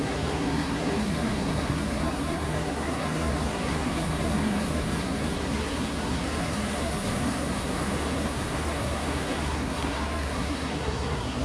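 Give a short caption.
CrossCountry Class 170 Turbostar diesel multiple unit pulling out.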